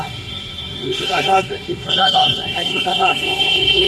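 A man talking over roadside traffic noise, with a long vehicle horn sounding in the second half.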